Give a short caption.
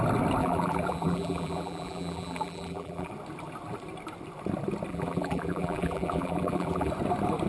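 Scuba regulator breathing underwater.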